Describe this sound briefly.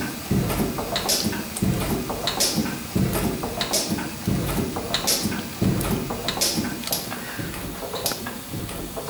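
A 1923 R. Wolf portable steam engine (Lokomobile) running slowly and evenly.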